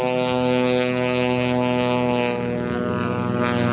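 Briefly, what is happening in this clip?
Aerobatic biplane's radial engine and propeller droning steadily in a low pass.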